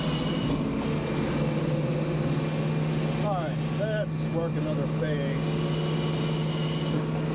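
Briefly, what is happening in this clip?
Large circular sawmill blade cutting through a black locust log over the steady hum of the mill's engine.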